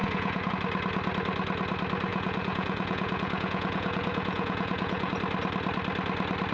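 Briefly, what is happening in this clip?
Single-cylinder 'dompeng' diesel engine running steadily at close range, with a rapid, even chugging beat.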